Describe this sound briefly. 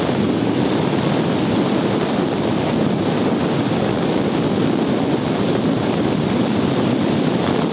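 Steady, loud wind rush buffeting the microphone from the airflow of a hang glider in flight.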